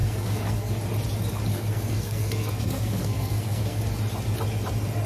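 Water running, over a steady low hum, with a few light clicks.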